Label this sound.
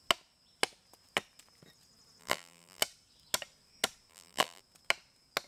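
hatchet and saw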